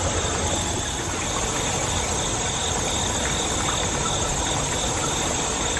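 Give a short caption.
Steady outdoor background noise of flowing water rushing through a concrete channel.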